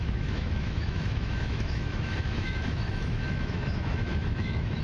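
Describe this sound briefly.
Herzog ballast hopper cars of a freight train rolling past, a steady low rumble with wheels clicking over the rail joints. A thin, steady wheel squeal runs through most of the passage.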